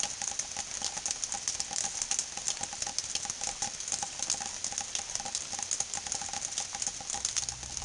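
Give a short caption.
Rain pattering on a translucent green overhead covering, a dense run of quick drop ticks over a hiss.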